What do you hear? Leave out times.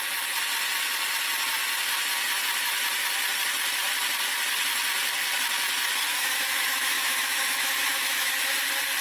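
A few light clicks.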